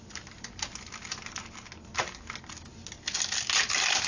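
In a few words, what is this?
card pack wrapper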